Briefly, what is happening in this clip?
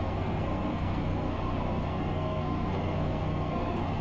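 Fendt 828 Vario tractor's six-cylinder diesel engine running steadily, heard from inside the cab while it tows a compost spreader across the field: a constant low drone with a faint steady whine on top.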